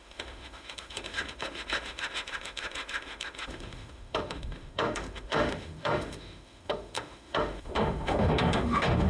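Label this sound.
utility knife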